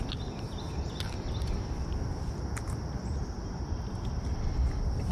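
Steady high-pitched chorus of insects, with a low rumble underneath and a few short clicks now and then.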